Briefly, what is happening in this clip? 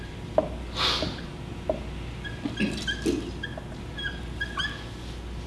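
Dry-erase marker squeaking and tapping on a whiteboard as Arabic letters are written: many short squeaky chirps and light taps, with two longer scratchy strokes.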